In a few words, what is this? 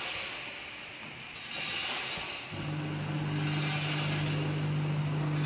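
packing machine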